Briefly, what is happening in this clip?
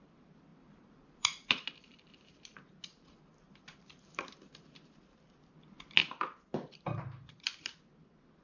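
Utility knife blade cutting into a hard bar of soap: scattered crisp crunches and cracks as slivers break away.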